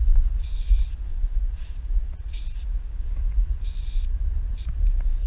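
Aerosol spray paint can hissing in short bursts as lines are sprayed onto a box truck's side: four main sprays of under a second each, then two brief spurts near the end, over a steady low rumble.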